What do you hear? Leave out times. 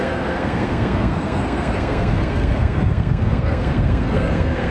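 Street traffic dominated by an articulated city bus's engine running as it turns past close by: a steady rumble of engine and tyres.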